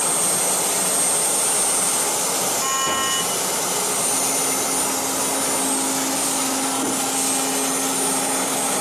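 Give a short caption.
Aluminium-profile CNC drilling and milling machine running, its spindle giving a steady whine over a constant hiss.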